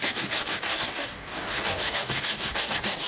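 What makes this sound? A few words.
brush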